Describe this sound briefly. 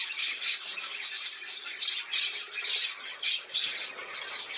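Budgerigars chattering continuously, a dense run of short calls and squawks.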